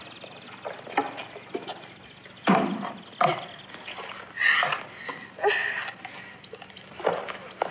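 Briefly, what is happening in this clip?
A young girl's straining grunts and breaths as she struggles up onto a pony, mixed with scattered sharp knocks and thumps.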